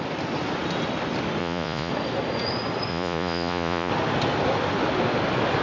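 Steady street traffic noise, mostly motorbikes, around a busy city intersection, slowly growing louder. A faint high squeal comes in briefly around the middle.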